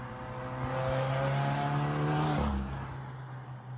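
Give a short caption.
Subaru WRX's turbocharged 2.0-litre boxer four, running an open downpipe with no exhaust behind it, accelerating hard in rising sweeps broken by drops in pitch at the upshifts.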